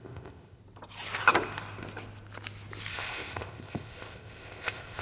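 A large paper sketchbook with a card cover being handled: paper and card rustling and scraping from about a second in, with one sharp tap soon after and a few lighter knocks later. A steady low hum runs underneath.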